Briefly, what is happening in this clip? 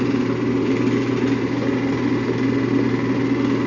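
Home-movie film projector running with a steady mechanical whir that does not change.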